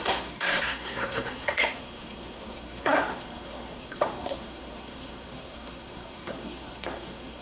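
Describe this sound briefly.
A spoon stirring thick tomato sauce in a stainless steel pot, knocking and scraping against the pot's side at irregular intervals.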